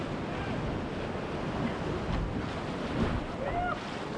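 Whitewater rapids rushing steadily around a raft, with wind on the microphone. Faint voices come in near the end.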